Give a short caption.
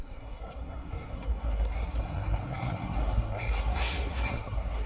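Metrolink commuter train with bilevel coaches rolling past close by: steady rumble with wheels clicking over the rail joints.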